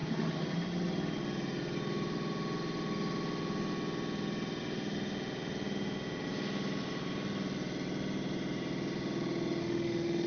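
Electric RET metro train running, heard from inside the car: a steady hum and whine with several held tones that sets in suddenly at the start.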